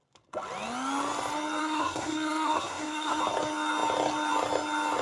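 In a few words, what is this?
hand mixer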